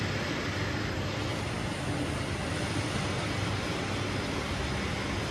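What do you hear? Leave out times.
Tea-processing machinery running on a factory floor: conveyors and leaf-processing machines make a loud, steady mechanical din with a low hum.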